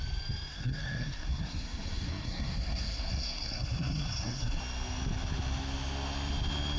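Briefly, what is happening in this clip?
Electric RC helicopter (S four Concept, Scorpion 4025-890 brushless motor on a 6S battery) spooling up.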